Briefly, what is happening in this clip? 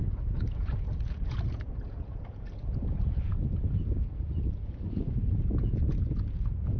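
Wind buffeting the microphone on a small boat at sea, a steady low rumble.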